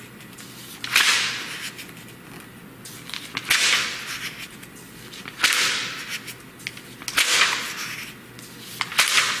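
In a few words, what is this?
page turning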